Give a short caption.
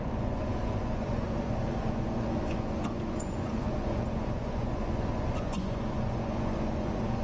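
A heavy truck tractor's diesel engine running steadily at idle while parked, with a constant low hum and rumble.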